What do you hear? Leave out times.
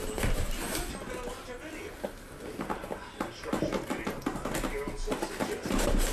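A cardboard shipping case being opened and unpacked.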